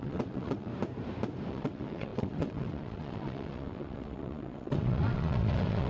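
Aerial fireworks display: a quick run of sharp bangs in the first few seconds, then a single louder bang about five seconds in, followed by a rolling rumble and crackle, and another bang near the end.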